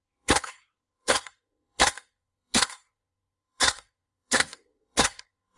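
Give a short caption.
KJ Works M4 Carbine green gas blowback airsoft rifle firing on semi-automatic.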